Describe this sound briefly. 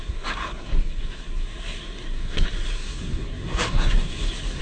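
Boat running at speed through choppy sea: wind buffeting the microphone and the hull slapping through waves and spray.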